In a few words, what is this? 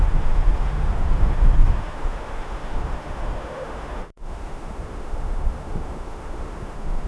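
wind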